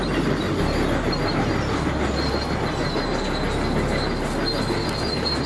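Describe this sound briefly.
Tracked excavators at work: metal squealing and clanking with rubble clattering, a continuous mechanical din with a thin steady high squeal through it.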